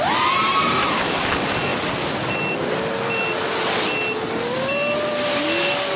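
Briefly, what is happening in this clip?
Brushless motors and propellers of a 5-inch 6S FPV quadcopter whining in flight, heard from the onboard camera over wind rush.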